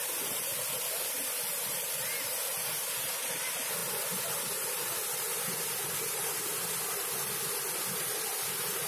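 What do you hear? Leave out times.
Dhuandhar Falls on the Narmada River: a broad cascade of fast water pouring over the rock ledge in a loud, steady rush.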